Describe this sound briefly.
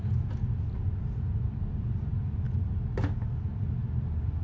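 Steady low background hum with a few light clicks.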